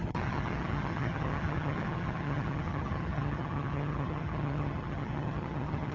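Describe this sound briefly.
Steady low rumble of road traffic and running vehicles.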